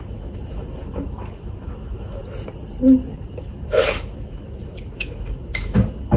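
A person eating noodles with a metal fork from a ceramic bowl: a slurp of noodles about four seconds in, quiet chewing, and a few sharp clicks of the fork against the bowl near the end. A short low hum-like sound comes about three seconds in.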